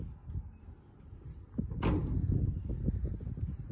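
A single sharp slam about two seconds in, over a low rumble of wind and handling noise on the microphone.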